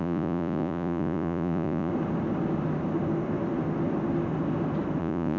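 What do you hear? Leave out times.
Steady cabin noise of a twin-engine jet airliner in cruise, heard from inside the cabin: the even drone of the jet engines and rushing air, with a low hum running through it.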